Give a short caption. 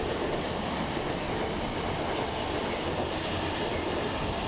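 Container wagons of an intermodal freight train rolling past on the track, the wheels running over the rails in a steady, unbroken noise.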